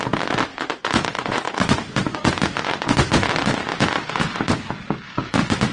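Aerial fireworks display: a rapid barrage of shell bursts, several sharp bangs a second, with a noisy fizz between them.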